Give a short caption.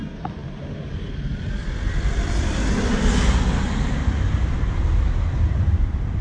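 Street traffic: a passing road vehicle.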